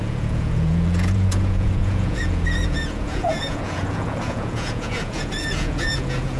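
Engine of a Nissan Nismo pickup truck pulling up a steep rock slope: a low drone that swells about half a second in, then fades as the truck moves away. Over the middle comes a run of short, high, repeated chirps.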